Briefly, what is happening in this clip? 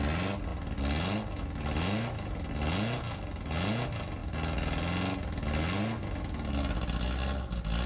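Vintage racing sports car's engine running at a steady fast idle.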